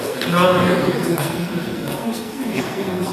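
Indistinct chatter of several people talking in a large sports hall, with a few faint clicks scattered through it.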